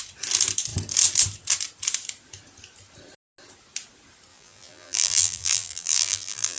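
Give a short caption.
Plastic clicking and clacking of a small 3x3 Rubik's cube as its layers are turned fast by hand, in quick bursts of turns with short pauses between.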